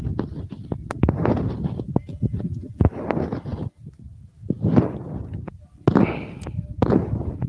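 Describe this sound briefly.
Footsteps on a dry dirt road.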